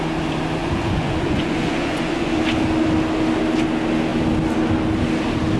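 Wind rushing over the microphone on a cruise ship's open deck, over a steady low hum from the ship's machinery.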